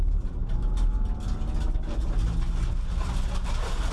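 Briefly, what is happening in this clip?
Race car engine running at low revs while the car rolls slowly, heard from inside a bare cabin as a steady rumble, with scattered clicks and rattles.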